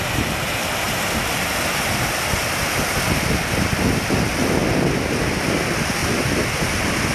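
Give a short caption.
Floodwater spilling over a concrete weir and rushing through rocky rapids: a loud, steady rush of white water, with wind gusting on the microphone.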